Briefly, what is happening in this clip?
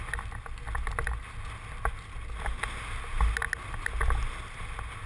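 Downhill mountain bike descending a rocky dirt trail: a steady low rumble of wind on the helmet camera's microphone, with frequent rattles and knocks as the bike runs over stones.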